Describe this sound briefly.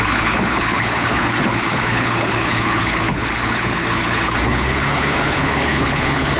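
Caterpillar 953 track loader's diesel engine running under way.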